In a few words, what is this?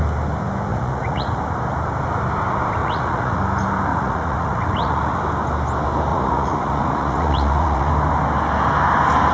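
bird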